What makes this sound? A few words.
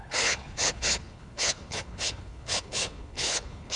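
aerosol spray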